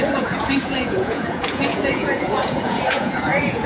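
Voices of nearby people talking over the steady background noise of a busy city street.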